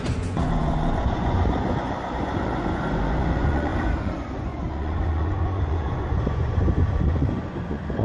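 Semi tractor's diesel engine running as the bobtail truck pulls away: a steady low rumble.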